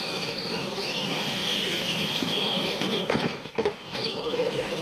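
Radio-controlled monster trucks racing on dirt, their electric motors whining high and shifting in pitch with the throttle. Two sharp knocks about half a second apart, a little past the middle, as a truck lands off a ramp.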